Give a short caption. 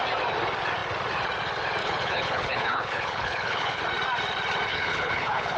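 Hero Glamour single-cylinder motorcycle engine running steadily while it is ridden, heard from the rider's seat along with voices at times.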